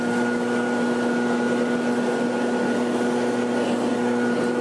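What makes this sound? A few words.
small engine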